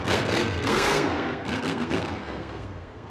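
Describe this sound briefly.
Monster truck engine revving hard in repeated rising and falling bursts.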